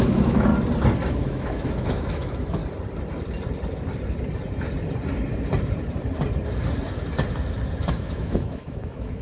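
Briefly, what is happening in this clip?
British Rail Class 08 diesel shunter.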